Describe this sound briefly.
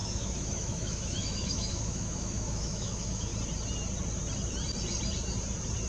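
Outdoor wetland ambience: a steady high-pitched insect drone.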